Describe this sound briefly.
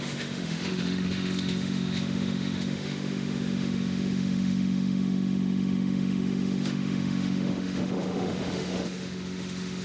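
Mini digger's small diesel engine running steadily while its bucket drags a steel rake frame through loose stone.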